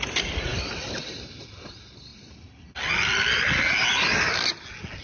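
1/10-scale Losi Baja Rey RC truck driving on grass: its electric motor and tyres are faint while it is far off. It turns loud for under two seconds as it passes close, starting and stopping abruptly.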